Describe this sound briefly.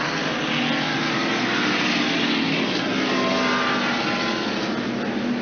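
NASCAR Winston Cup stock cars' V8 engines running at racing speed, several at once, with their pitch shifting as they go through the corners.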